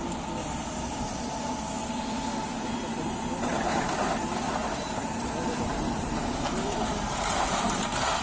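Backhoe loader's diesel engine running steadily while it demolishes brick walls, with louder crashing of falling rubble about three and a half seconds in and again near the end.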